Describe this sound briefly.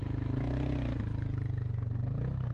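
Honda XR650L's single-cylinder four-stroke engine running as the motorcycle pulls away and rides off, the engine note rising and falling with the throttle.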